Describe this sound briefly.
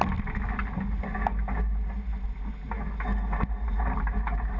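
Wind and water noise on a J80 sailboat under way: a steady low rumble on the microphone and water rushing along the hull.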